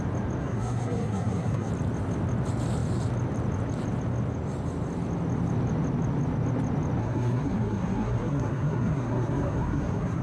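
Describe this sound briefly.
Steady low hum and background hiss, with a fast, even, high-pitched trill like a cricket's running throughout.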